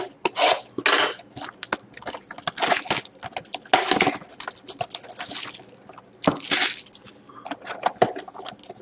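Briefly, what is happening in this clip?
Clear plastic shrink wrap being peeled and crinkled off a cardboard trading-card box, and the box handled and its cardboard lid pulled open: an irregular run of sharp crackling rustles and scrapes.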